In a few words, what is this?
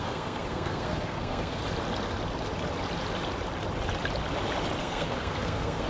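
water and wind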